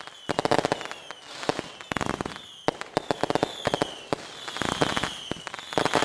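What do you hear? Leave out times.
Fireworks display going off: a rapid, continuous string of bangs and crackling bursts, with many short high whistles from rockets among them.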